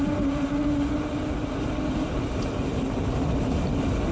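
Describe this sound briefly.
Wind buffeting the microphone and tyre rumble from a bicycle rolling along a paved road, with a low hum that drifts slightly in pitch.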